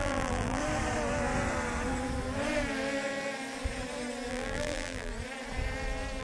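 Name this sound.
drone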